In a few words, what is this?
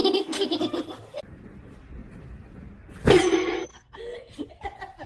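laughter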